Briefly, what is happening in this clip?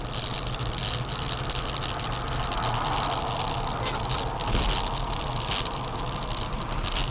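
Steady engine and road noise heard inside a moving car.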